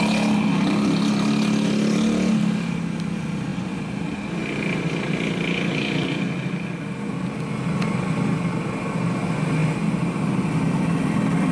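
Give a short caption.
Several dirt go-kart engines running at racing speed, their pitch rising and falling as the karts lap the track.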